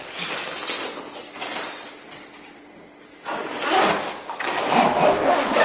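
Rustling and light knocks of toiletries and a bag being handled while packing. A short quiet pause comes about halfway through, then the rustling starts again.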